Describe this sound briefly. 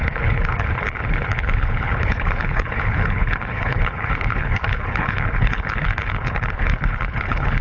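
Intermediate sprint car's engine, heard from the cockpit.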